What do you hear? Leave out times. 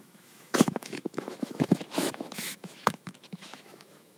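A handheld recording phone or camera being handled.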